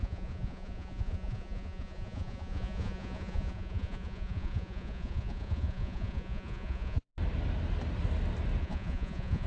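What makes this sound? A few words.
wind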